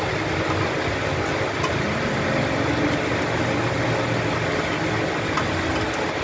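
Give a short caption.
Steady drone of a running machine.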